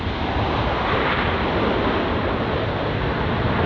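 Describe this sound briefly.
Jet airliner engines running on the runway: a steady, loud roar.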